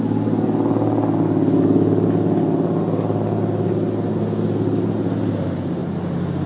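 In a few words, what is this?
motorboat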